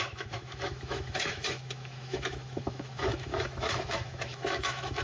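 Pizza cutter wheel rolling through a thin spinach-base pizza on a wooden board: a run of crunching, scraping clicks as the crust is cut, over a steady low hum.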